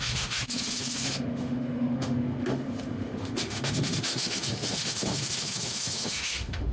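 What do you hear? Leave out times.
Hand-sanding a pink-painted RV cabinet door with a sanding block: spells of back-and-forth rubbing with short pauses between them.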